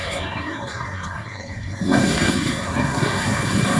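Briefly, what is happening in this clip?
Market background noise with voices in the distance.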